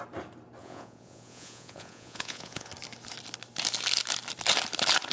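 A trading-card pack's plastic foil wrapper being crinkled and torn open by hand, with a few light clicks at first, then crackling that grows loud about four seconds in.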